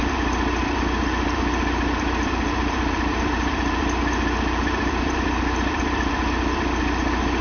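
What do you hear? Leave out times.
2012 Detroit DD13 inline-six diesel engine idling steadily.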